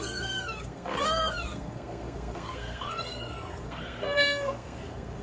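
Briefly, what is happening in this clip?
Eight-day-old kittens mewing.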